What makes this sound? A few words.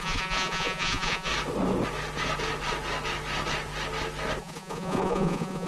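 sandpaper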